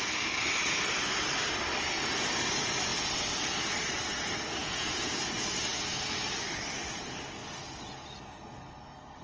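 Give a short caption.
Steam locomotive NM25 moving slowly, with loud steam hissing from its cylinders.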